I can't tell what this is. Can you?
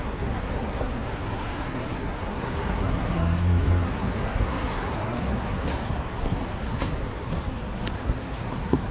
Walking into Chambers Street Station as a Train Arrives (NYC Subway)
Walking into Chambers Street Station as a train arrives (possibly a 3-train). NYC Subway.
*If an MTA announcement is included in this recording, rights to use the announcement portion of this audio may need to be obtained from the MTA and clearance from the individual making the announcement.
mta, new-york, station